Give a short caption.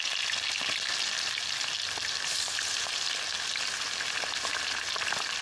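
Whole quails deep-frying in hot oil in a wok: a steady sizzle full of small crackling pops.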